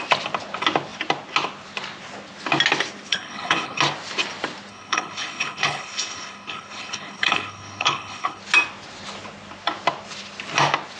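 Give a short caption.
Hand tools working on metal: irregular sharp clicks and clinks of a ratchet and wrenches as parts are unbolted in an engine bay, over a faint steady hum.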